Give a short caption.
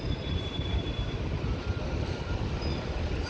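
Road traffic.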